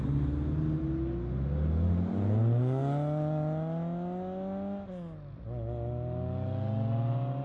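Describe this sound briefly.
Several performance cars accelerating hard away, one after another, among them a BMW E36 coupe and a Porsche 911 Turbo.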